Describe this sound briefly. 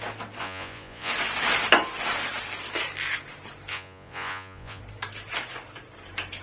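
Plastic wrapping film rustling and crinkling as it is pulled off a new benchtop planer, in irregular bursts, with occasional clattering of parts being handled.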